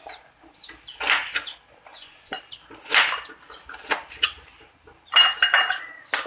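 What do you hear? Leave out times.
Kitchen knife slicing shallots, garlic and ginger on a plastic cutting board.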